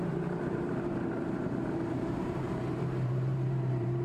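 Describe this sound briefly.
Bolt-on, E85-fuelled 5.0 V8 under hard acceleration, heard from inside the cabin. The engine holds a steady note.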